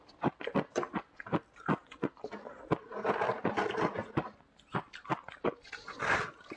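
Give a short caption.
Powdery freezer frost being bitten and chewed close to the microphone.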